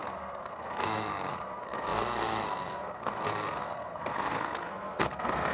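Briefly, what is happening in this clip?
Motorcycle engine idling while the bike waits, picked up by a handlebar-mounted action camera's microphone, with irregular swells of noise.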